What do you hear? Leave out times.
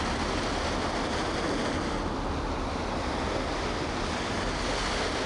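Outdoor wind rushing over the microphone with low gusty rumbles, over a steady wash of harbour water.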